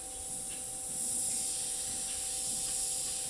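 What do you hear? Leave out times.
Airbrush spraying paint.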